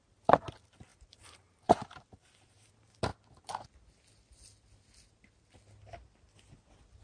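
Freshly cut pine rounds being picked up and moved by hand. There are four sharp wooden knocks, about a second apart in the first half, with light scuffing in sawdust and dry pine needles in between.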